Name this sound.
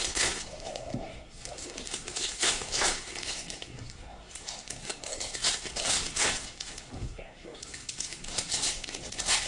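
card pack wrapper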